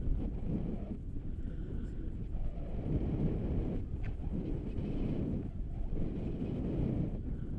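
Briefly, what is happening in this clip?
Wind from a paraglider's flight buffeting the camera microphone: a low rumble that keeps gusting up and down.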